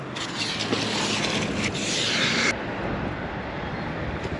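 Wind buffeting the microphone: a steady rushing noise with a hiss on top that cuts off suddenly about three seconds in.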